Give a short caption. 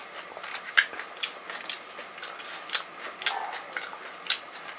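Crisp fried pani puri shells crunching and cracking.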